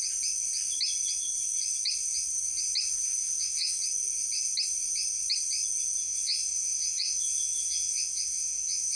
Rio Urubu, Amazonas, Brazil - Left bank forest at nightfall.
17h30 primary / secondary forest mixed.
Low impacted area (only walking trails).
Exact localization to be verified/updated.